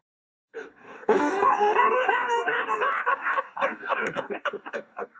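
Men laughing hard in rapid, loud bursts that start about half a second in and break up into shorter chuckles toward the end.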